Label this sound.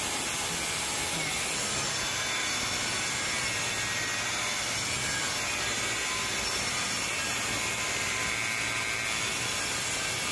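angle grinder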